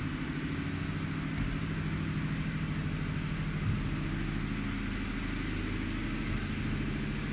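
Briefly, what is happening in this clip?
Amada RG-100 hydraulic press brake's pump motor starting up.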